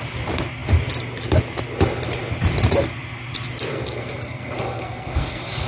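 Wheat pennies clicking and clinking as they are picked up and set down one after another: a scatter of small, sharp taps, busiest in the first three seconds and thinning out after.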